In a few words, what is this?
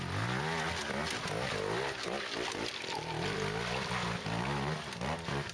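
motorcycle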